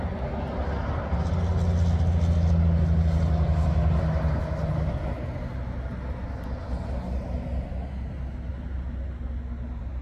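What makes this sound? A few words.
truck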